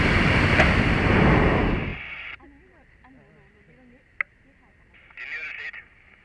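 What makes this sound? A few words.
balloon burner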